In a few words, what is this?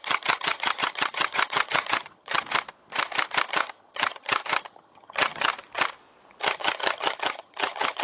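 airsoft rifle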